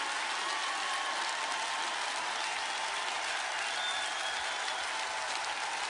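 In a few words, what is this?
applause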